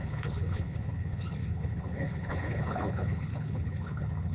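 Low, steady engine drone of a boat on the water, with a few faint clicks over it.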